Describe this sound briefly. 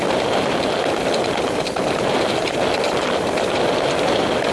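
Steady, muffled rush of wind and movement noise on a camera carried by a rider on horseback, with the horse's hoofbeats on the dirt trail underneath.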